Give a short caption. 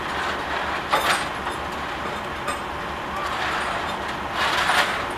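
Outdoor street ambience at a roadway: a steady rush of traffic noise, broken by a few short, sharper bursts of louder noise.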